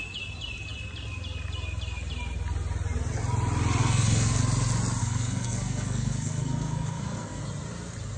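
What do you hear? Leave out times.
A motor vehicle passes close by.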